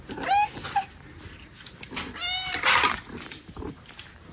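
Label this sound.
cat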